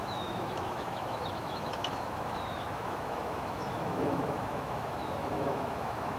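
Steady outdoor background noise with birds chirping: short, thin, falling calls every second or two. A light click about one and a half seconds in.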